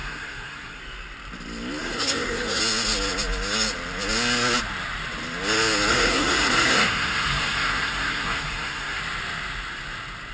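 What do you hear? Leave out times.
Yamaha dirt bike engine running under a rider, its revs rising and falling again and again with the throttle and gear changes.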